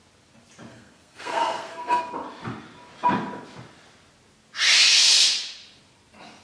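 Loaded EZ curl bar's weight plates knocking and clinking with a brief metallic ring as the bar is lifted, then a loud forceful hissing exhale, about a second long, at the effort of a heavy barbell curl.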